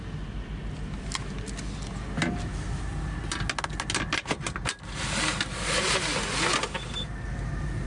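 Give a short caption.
Railway train noise.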